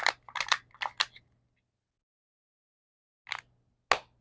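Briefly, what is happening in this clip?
Crinkling and crisp clicking of a Kinder Joy plastic egg shell and its foil seal being handled.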